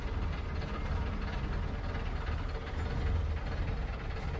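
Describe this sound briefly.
A moored boat's engine idling steadily, with a heavy low hum and a constant mid-pitched drone over it.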